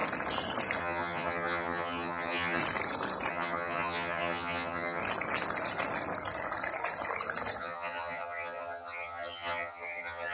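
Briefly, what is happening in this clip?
Fish curry gravy bubbling faintly in a clay pot, the simmer slowly dying down to scattered small pops with the stove just turned off.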